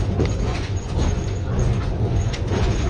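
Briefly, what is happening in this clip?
Vintage electric streetcar heard from inside, rolling along the track: a steady low rumble of the wheels and running gear, with occasional sharp clicks and knocks.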